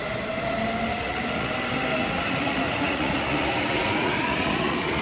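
Electric train running through the station: a motor whine of several tones rising slowly in pitch as it gathers speed, over a steady rail rumble.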